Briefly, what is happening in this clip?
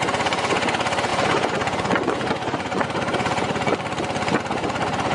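Long-tail boat's engine running steadily at speed, a loud drone with a fast, even pulse.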